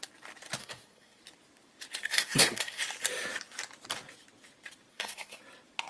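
Clear hard-plastic toy test tubes with snap-on caps being handled and opened, giving scattered clicks and taps of plastic on plastic. About two and a half seconds in comes a denser, louder clatter and crinkle as the contents are worked out of a tube.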